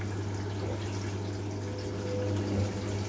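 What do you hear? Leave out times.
Hoover Nextra front-loading washing machine in the wash phase of a mixed-fabrics cycle: net curtains tumbling through water in the drum over a steady machine hum.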